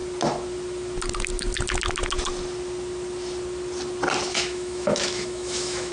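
Playing cards being handled and tossed onto a workbench: a single snap, then a rapid run of card clicks lasting about a second and a half, then a few separate slaps as cards land on the bench.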